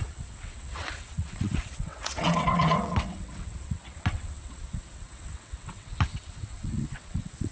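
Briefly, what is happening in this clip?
Basketball bouncing on an outdoor paved court: a series of sharp, irregularly spaced thuds.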